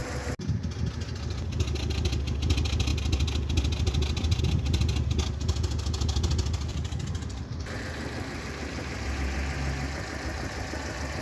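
A car engine idling unevenly with a misfire, running on fewer than all its cylinders. It is louder and choppier from about half a second in to about seven and a half seconds in. The mechanic suspects the valves or the manifold.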